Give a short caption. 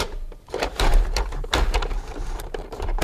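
Hard plastic clicks, knocks and rubbing from a toy ambulance being handled and its parts worked open, with dull thuds against the table.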